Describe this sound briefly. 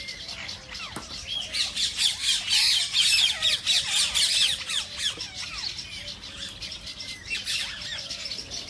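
Rose-ringed parakeets (Indian ringnecks) calling in an aviary.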